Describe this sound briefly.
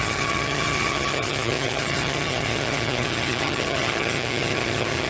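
Swingblade sawmill's petrol engine running steadily while its circular blade saws along the timber, with a steady high-pitched tone over the engine.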